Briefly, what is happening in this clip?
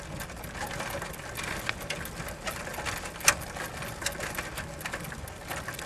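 Bicycle ridden slowly and continuously: a steady mechanical rattle with dense fine clicking, and a few sharper clicks here and there.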